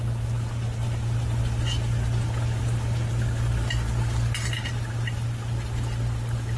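A metal spoon clinking and scraping against a ceramic plate and the pot as ground spice is spooned into a curry, in scattered irregular taps. Underneath runs a steady low hum.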